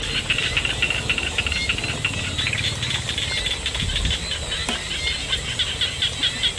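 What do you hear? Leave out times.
Steady, rapidly pulsing high chirping of insects and birds.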